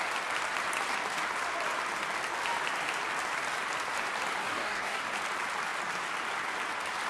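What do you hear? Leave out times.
Concert audience applauding.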